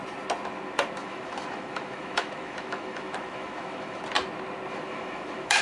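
Hard plastic clicks and knocks from handling a 1985 G.I. Joe Cobra Moray hydrofoil toy as its removable torpedo is fitted back under the hull. There are about five separate clicks, the last a little longer, over a steady low hum.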